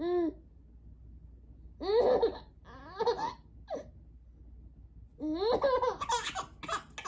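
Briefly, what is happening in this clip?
A nine-month-old baby girl laughing hard in several bursts of giggles, separated by short pauses.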